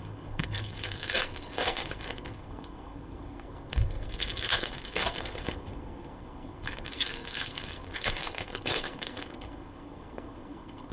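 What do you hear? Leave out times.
Foil trading-card packs being torn open one after another.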